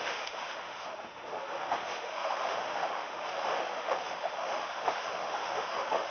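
Elephants splashing in mud and muddy water: a steady watery hiss broken by many short splashes and slaps.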